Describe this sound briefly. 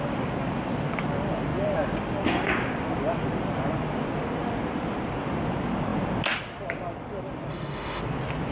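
A compound bow being shot.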